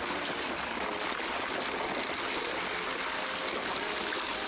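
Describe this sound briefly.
Shallow creek water running over stones, a steady rushing noise.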